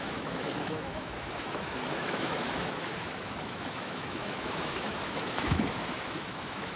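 Steady rush of moving water, swelling a little about two and a half seconds in and again about four and a half seconds in, with a short low thump about five and a half seconds in.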